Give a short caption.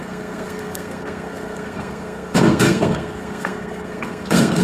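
Steel ammo-box gasifier handled on a metal workbench.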